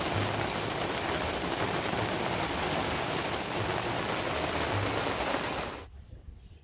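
Steady rain falling on the sailboat's canopy and the surrounding water, an even hiss that cuts off suddenly about six seconds in, leaving only faint low sounds.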